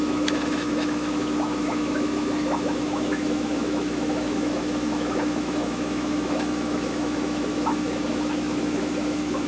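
Aquarium equipment running: a steady hum with water trickling and many small bubbling ticks over it.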